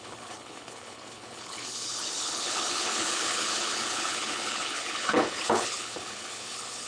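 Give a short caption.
Water poured into a hot pot of mango pieces cooking in thick sugar syrup sizzles.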